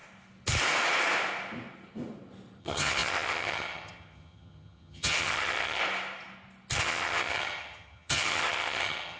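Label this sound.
rifle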